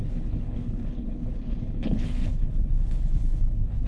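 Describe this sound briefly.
Dodge Charger 3.5-litre V6 driving on city streets: a steady low engine and road rumble.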